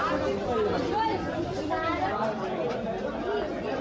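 Background chatter of several people talking at once, overlapping voices with no one clear talker.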